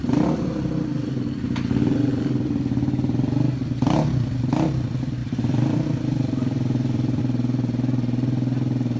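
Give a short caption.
Yamaha Mio scooter with a built-up 215cc four-valve DOHC engine idling steadily.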